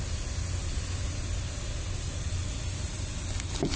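Steady hiss over a low hum, with a short knock near the end.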